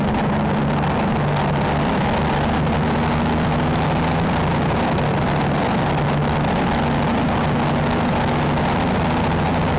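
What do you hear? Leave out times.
Steady wind and road noise from a Triumph Trophy 1215 touring motorcycle cruising at about 70 mph, heard through its dash cam's microphone, with the engine's low hum beneath the rushing.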